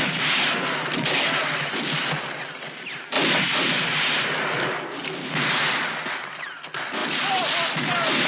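Battle-scene film soundtrack: rifle gunfire and booms over a dense din, with men yelling. The sound jumps abruptly about three and six and a half seconds in.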